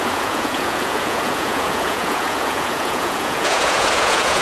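Shallow mountain stream rushing over rocks: a steady wash of running water that turns suddenly louder and brighter a little before the end.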